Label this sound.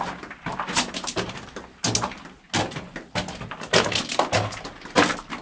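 footsteps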